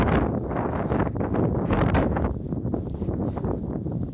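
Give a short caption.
Wind buffeting the microphone in strong, uneven gusts, with the footsteps of someone walking.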